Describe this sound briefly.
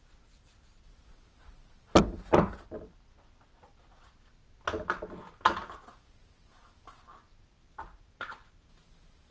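Handling noise while swapping whetstones: an irregular series of sharp knocks and clunks as stones and their boxes are picked up and set down.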